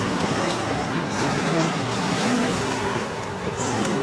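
Steady outdoor background din, an even rush of noise with scattered faint voices of people in a crowd.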